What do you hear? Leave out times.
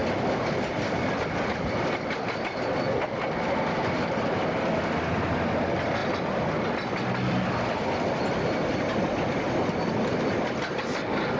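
Narrow-gauge steam locomotive running at speed beside the road, heard from a vehicle pacing it as a loud, steady rushing din.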